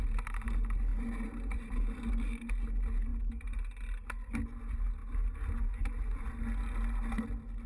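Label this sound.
bicycle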